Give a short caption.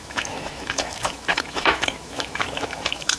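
A person eating curry and rice close to the microphone: crunchy bites and chewing, with irregular louder bursts.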